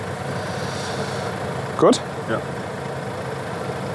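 A car engine idling steadily and low in the background.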